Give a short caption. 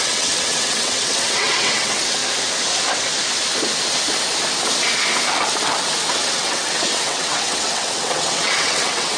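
Steady hiss of a steam train moving away.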